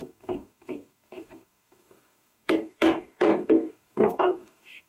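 Mallet striking a cabinet door's wooden frame to knock its glued joints closed. First come a few light taps, then about six harder blows in quick succession around the middle, then softer ticks near the end.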